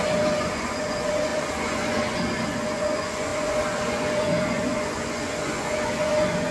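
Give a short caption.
Shark upright vacuum cleaner running steadily as it is pushed back and forth over carpet, a constant motor hum with a steady whine.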